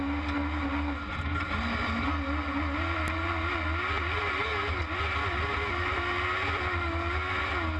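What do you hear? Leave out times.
Kart cross buggy's engine heard onboard at racing speed, its pitch rising and falling over and over as it revs up and eases off through the corners, over a constant low rumble.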